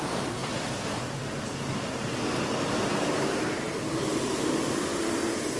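Steady rushing wind noise on a phone's microphone, with a steady low hum joining about halfway through.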